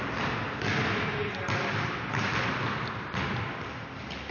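A basketball dribbled on a gym floor: about five bounces at an uneven pace, each echoing briefly in the hall.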